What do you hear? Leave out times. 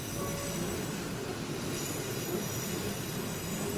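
A train running on the rails, with steady high-pitched wheel squeal.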